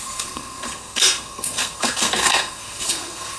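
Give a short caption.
Scattered light clicks and taps at irregular moments as small parts of a homemade Stirling engine are handled and probed with a thin tool on a wooden workbench.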